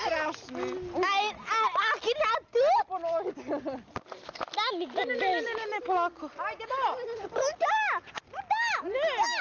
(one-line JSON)
{"title": "Pehlin-Rijeka, Croatia - Jurjevo-Gypsy festival-Children", "date": "2012-05-06 19:01:00", "latitude": "45.35", "longitude": "14.41", "altitude": "212", "timezone": "Europe/Zagreb"}